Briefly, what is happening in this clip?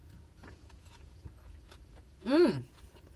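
A person chewing a mouthful of coleslaw, with faint crunching and small mouth clicks.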